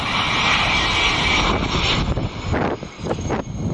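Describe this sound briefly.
Boeing 717 on final approach.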